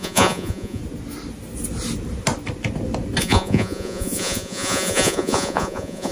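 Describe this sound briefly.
Clicks, knocks and rubbing of a plastic portable blender bottle and its base as it is picked up, tipped and turned over in the hands.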